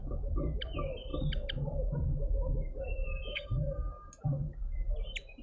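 Small songbirds at a seed feeder chirping and twittering in short, rapid calls, many overlapping, with a low rumble underneath.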